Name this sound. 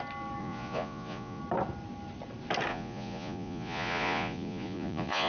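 circular saw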